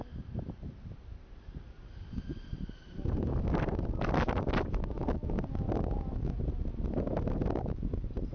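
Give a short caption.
Wind buffeting the microphone of a camera on a moving bicycle.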